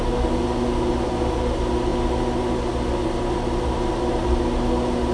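A steady mechanical hum made of several held tones over a faint hiss, with no cuts or knocks standing out.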